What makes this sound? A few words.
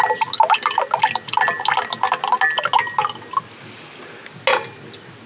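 liquid pouring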